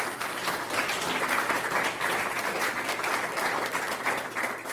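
Audience applauding: dense, steady clapping from many hands that thins out near the end and then cuts off.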